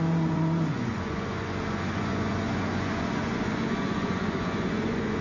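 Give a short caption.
Nuhn sand bedder's engine and spreader running steadily, the pitch stepping up and down a little.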